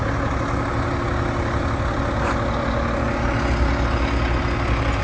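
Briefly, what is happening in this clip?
Mack MRU613 garbage truck's diesel engine idling steadily.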